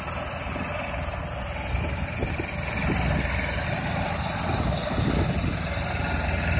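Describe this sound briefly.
Heavy diesel truck engines running steadily as a slow convoy of tractor units hauling oversize loads on multi-axle trailers passes by, with a continuous low rumble.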